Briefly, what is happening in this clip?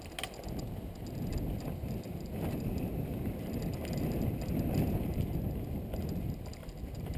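Mountain bike rolling over a rough dirt trail, with a low rumble and rattle of tyres and frame that swells and fades with the terrain.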